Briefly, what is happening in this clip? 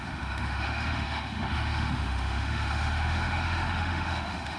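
Tractor engine running steadily under load as it pulls a rotary mower through grass, its pitch wavering slightly.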